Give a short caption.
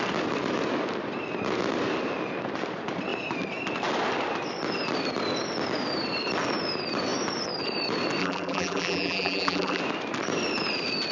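Many New Year's Eve fireworks going off at once: a dense, unbroken run of bangs and crackling from aerial shells and firecrackers.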